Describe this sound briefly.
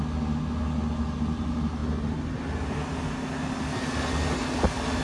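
Running air-conditioning condensing unit, compressor and condenser fan, humming steadily.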